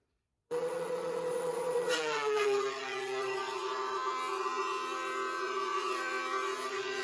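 Benchtop thickness planer running, starting abruptly about half a second in with a steady whine. A board feeds in about two seconds in, and the motor's pitch drops as the knives cut under load; near the end the pitch rises again as the board comes out.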